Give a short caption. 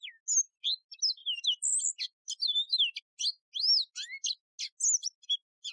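Yellow-fronted canary singing: a long, fast run of varied high sliding notes and trills.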